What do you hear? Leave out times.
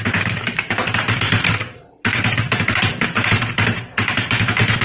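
Fast touch-typing at about 86 words a minute on a full-size external computer keyboard: a dense, continuous clatter of key clicks broken by brief pauses.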